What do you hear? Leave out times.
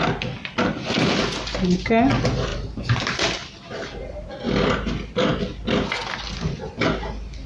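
Scissors cutting through a paper sewing pattern: a steady run of irregular snips with paper rustling as the sheet is turned.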